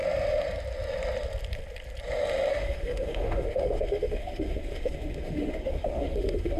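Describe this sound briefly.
Underwater sound picked up by a camera in its waterproof housing: a constant low rumble of moving water with many small clicks, and irregular bursts of gurgling now and then.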